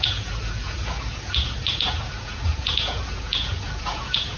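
Homemade Geiger counter clicking through its small speaker, about nine sharp clicks at irregular intervals, as its Geiger–Müller tube counts the suspected radioactive ionizing source from a nixie tube. The click rate is low and reads as only very slightly radioactive, barely above background.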